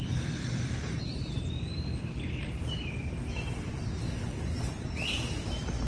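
Wild birds calling outside a tent: several short rising calls and one longer held note, over a steady low rumble.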